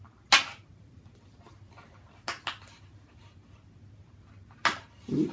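Scissors snipping the plastic ties that hold a toy to its card packaging: one loud sharp snip under half a second in, two quick ones near the middle and another near the end, with quiet in between.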